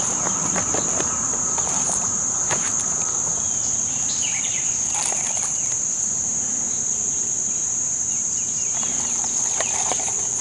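Chorus of insects calling in one steady high-pitched drone, with a few faint clicks and rustles of handling.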